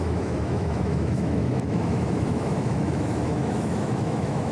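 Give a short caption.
MTR M-Train subway train running close past at speed into the tunnel.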